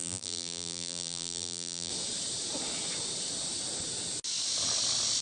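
Steady, high-pitched insect chorus buzzing without a break in rhythm. It cuts out for an instant twice, the second time about four seconds in, after which it is a little louder.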